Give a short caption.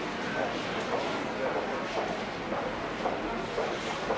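Crowd of shoppers: many voices talking over one another in a steady, indistinct babble.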